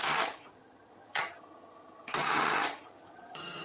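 MIG welder laying short tack welds on steel bolts: a burst of arc noise about half a second long right at the start, a very brief blip a little after a second in, and another half-second burst a little past two seconds.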